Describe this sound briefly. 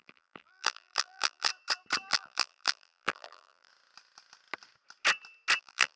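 Paintball marker firing.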